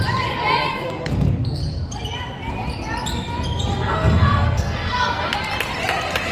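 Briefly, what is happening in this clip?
Basketball game in an echoing gym: a ball bouncing on the hardwood court amid scattered shouts and calls from players and spectators.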